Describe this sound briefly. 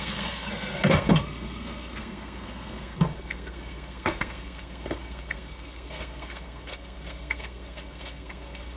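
Shrimp tomato pasta sizzling and simmering in a frying pan on a gas stove, with a few sharp knocks of a glass lid against the pan.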